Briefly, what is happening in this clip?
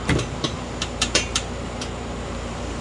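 Sounds of ironing clothes at an ironing board.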